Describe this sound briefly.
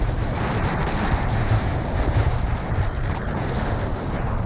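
Loud wind buffeting on a helmet-mounted action camera's microphone as a mountain bike rides fast downhill over grass.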